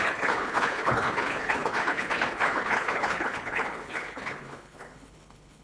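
A small audience applauding, the clapping dying away about four and a half seconds in.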